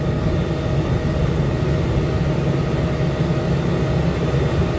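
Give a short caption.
New Holland TS6020 tractor engine running steadily under load while it pulls a corn planter, heard from inside the cab. The engine note holds even, with no rise or fall.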